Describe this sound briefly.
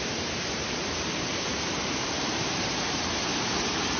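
Floodwater rushing down a rocky cascade: a creek in flood, its white water making a steady, unbroken rush.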